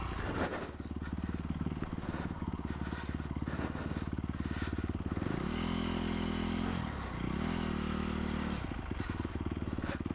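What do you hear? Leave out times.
Honda CRF250R's single-cylinder four-stroke engine under way, revving up and dropping off again and again as the throttle is worked and gears changed, with steady stretches at high revs between.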